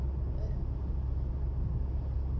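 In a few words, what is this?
car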